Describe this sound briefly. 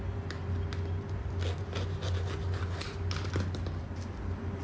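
Steady low hum of kitchen equipment, with scattered clicks and knocks of a knife cutting a long sandwich loaf on a stainless steel counter.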